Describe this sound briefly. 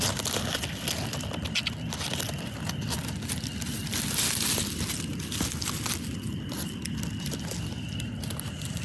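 Soft crinkling and crackling of dry pine-cone scales, bark flakes and needles being touched and brushed by hand. Faint spring peepers trill steadily in the background.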